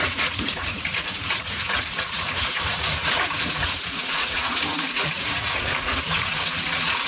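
An insect trills steadily in quick high pulses, about five a second, over the hiss of sea fish frying in oil in a wok on a wood fire, with scattered crackles and spatters.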